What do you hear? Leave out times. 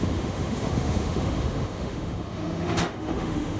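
Large crawler hydraulic excavators running their diesel engines while digging and loading, a continuous heavy machine sound.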